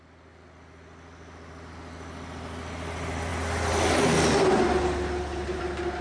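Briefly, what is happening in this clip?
A vehicle passing by.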